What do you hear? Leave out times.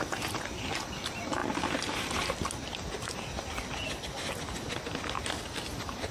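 A dog chewing and licking up a piece of soft, moist cake close to the microphone.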